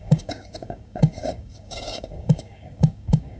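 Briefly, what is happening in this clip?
Handling noise.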